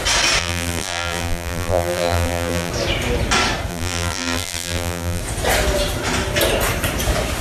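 A series of short, soft mouth sounds of wine tasting: red wine being sipped, slurped with air drawn through it, and spat out, several times about a second apart.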